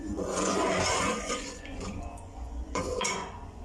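Water poured from a mug splashing into a metal cooking pot of vegetable masala, then a metal slotted spoon clinks sharply against the pot twice about three seconds in.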